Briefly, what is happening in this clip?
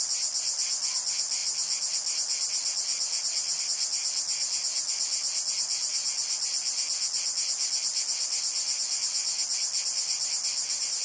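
Insects chirring.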